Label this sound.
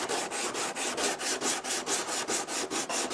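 hand sanding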